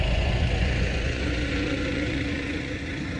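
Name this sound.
vehicle engine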